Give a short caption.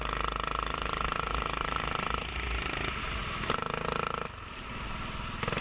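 Racing kart engine running hard, heard close from a camera mounted on the kart.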